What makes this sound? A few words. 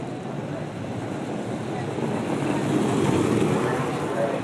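soapbox car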